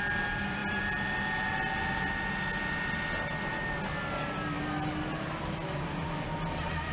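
Onboard sound of a hydrogen fuel-cell electric race car at speed: a loud rumble of road and wind noise with a high whine from the electric powertrain. The whine holds steady, then falls in pitch from about four seconds in as the car brakes for a corner.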